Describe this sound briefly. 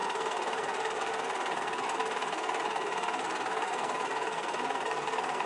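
8 mm film projector running: a steady, even mechanical whir and clatter with a constant hum.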